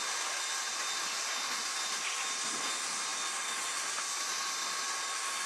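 Steady high hiss with faint whining tones from the parked C-5 Galaxy's machinery as its hydraulic nose cargo ramp unfolds and lowers.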